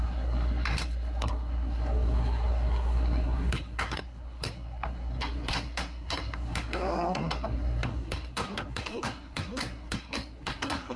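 Air hockey puck knocking against plastic mallets and the table rails in quick, irregular clacks, sparse at first and coming thick and fast from about three and a half seconds in, over a low steady hum.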